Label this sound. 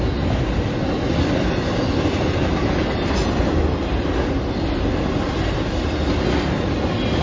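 freight train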